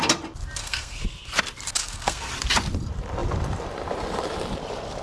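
Several sharp knocks and thumps of supplies (soil bags and plastic buckets) being set into a utility vehicle's cargo bed, over a steady low rumble.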